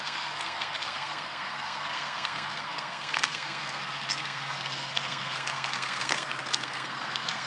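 Bicycle tyres rolling over a paved trail strewn with grit and loose gravel: a steady hiss with scattered sharp clicks of small stones.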